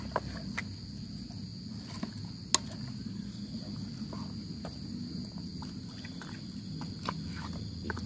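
A steady high insect drone, crickets or similar, with scattered sharp clicks and light knocks from a steel pot as bare hands mix spice paste into pieces of carp.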